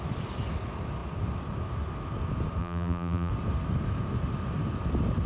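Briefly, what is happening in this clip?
Road noise from a moving vehicle: a loud, uneven low rumble, with a faint steady whine above it.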